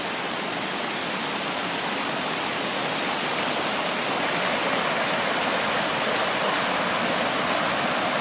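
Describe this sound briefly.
Small mountain stream cascading over rock ledges.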